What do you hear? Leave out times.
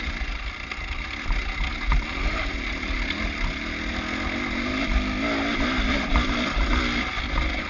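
Husqvarna two-stroke enduro dirt bike engine revving up and down under changing throttle while riding, with wind buffeting the microphone.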